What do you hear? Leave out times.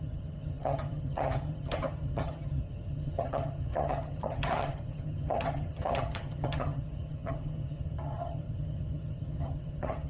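Kitchen knife dicing raw lamb liver into cubes on a plastic cutting board: irregular knocks of the blade against the board, coming in uneven clusters with short pauses.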